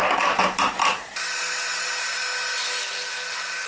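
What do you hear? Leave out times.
Wood being rubbed by hand in rough strokes, like sanding or filing.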